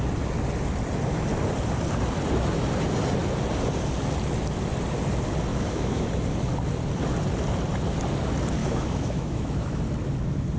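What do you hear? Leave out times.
Sea waves washing against breakwater rocks.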